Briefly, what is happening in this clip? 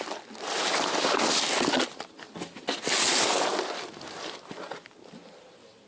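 Cloth rustling and rubbing close to the microphone in irregular bursts.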